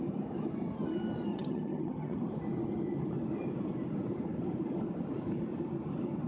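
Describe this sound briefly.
Jet airliner cabin noise in flight: a steady, loud, even roar heard from a window seat.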